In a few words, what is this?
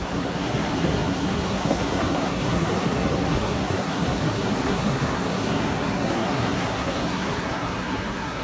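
ocean waves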